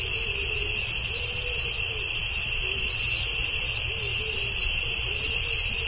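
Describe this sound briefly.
Steady high-pitched trilling of crickets, unbroken throughout, with a faint wavering low tone beneath.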